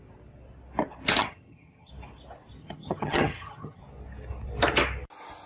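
Sharp clicks and scrapes of a small metal screwdriver worked against a burnt Samsung Galaxy Note 9's metal midframe, coming in four short clusters. Near the end the sound cuts off suddenly to a steady hiss.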